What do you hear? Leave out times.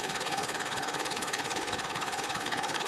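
Film projector running steadily: a constant mechanical whir and clatter with a steady hum-like tone, unchanging throughout.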